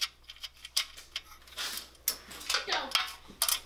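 Light, irregular metallic clicking and clinking as hands work a ground wire and its small fastener loose on a small go-kart engine.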